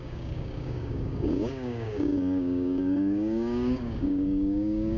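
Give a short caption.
Honda CR85 two-stroke dirt bike engine revving up and falling back again and again, heard up close from the bike with a low wind rumble.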